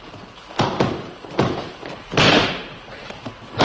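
Aikido breakfalls: bodies and arms slapping down on tatami mats as practitioners are thrown, four sharp slaps and thuds, the third the loudest.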